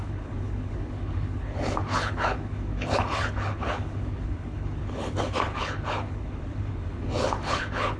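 Kitchen knife slicing and dicing a tomato on a cutting board: the blade taps the board in about five short bursts of quick strokes. A low steady hum sits underneath.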